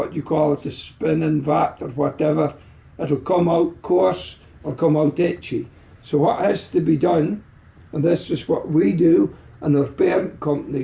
Jamieson & Smith, Shetland Islands, UK - Oliver Henry talking about the history of Shetland Wool
This is Oliver Henry telling me about the history of Shetland wool and talking me through two different types of fleece that have historically been found in the Isles. We were talking in a room towards the back of Jamieson & Smith, with a door open to the docks, so you can hear the gulls outside. He talks about a rougher Shetland wool sheep with "no home" i.e. no real use anywhere in anything. He also talks about "kindly wool" and the importance of soft wool in the economy of crofting. He mentions many of the sorts of garments traditionally made by women in Shetland, and emphasises the importance of the softer wool for their construction. He also describes how the lack of fences in Shetland meant that the two distinct fleeces previously discussed got genetically more and more merged as the sheep ran together and interbred, and then he talks about how the resultant fleeces are mixed, and filled with different finenesses of wool.
6 August 2013, 15:31